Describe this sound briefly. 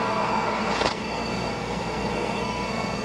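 K.O. Lee tool and cutter grinder running, its hydraulic table traverse and spindle motor giving a steady machine hum.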